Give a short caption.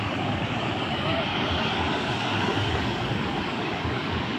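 Ocean surf washing up a beach as a steady rushing.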